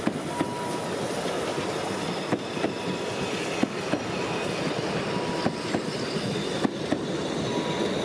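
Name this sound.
steam train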